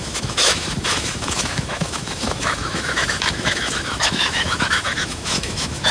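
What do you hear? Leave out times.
Labrador Retriever puppy panting quickly in several faint bouts.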